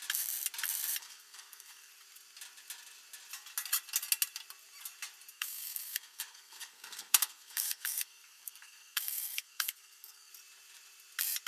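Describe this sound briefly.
Electric welding of thin mild steel sheet onto a steel frame.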